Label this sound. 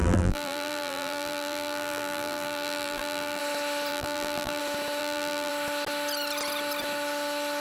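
skid steer engine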